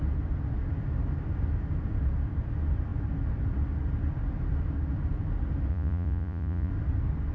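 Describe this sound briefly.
X40 double-deck electric multiple unit running along the line, heard from inside the driver's cab as a steady low rumble of wheels and running gear.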